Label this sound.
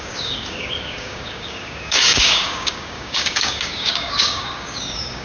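air rifle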